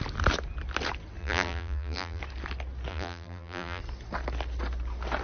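Footsteps crunching on gravel, roughly two steps a second, over a steady low rumble.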